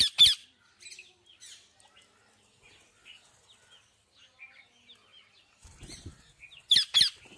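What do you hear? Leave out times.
Rose-ringed parakeets giving short, shrill screeching calls.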